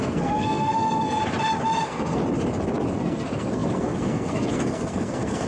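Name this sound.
steam train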